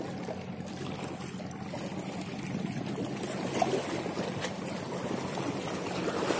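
Shallow sea water lapping and trickling among coral rocks at the shoreline, over a steady low hum of a boat engine. A couple of short clicks near the middle.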